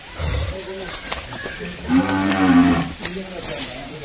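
Cattle mooing: one long, low moo lasting about a second, starting about two seconds in.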